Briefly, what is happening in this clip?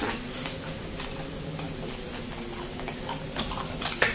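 Mouth sounds of chewing and biting roasted corn on the cob, with scattered crisp clicks as kernels are bitten off.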